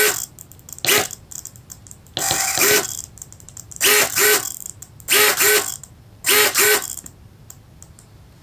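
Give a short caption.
A row of RC car servos moving their output horns in short bursts of motor whine and gear noise, mostly in quick pairs, about a dozen times.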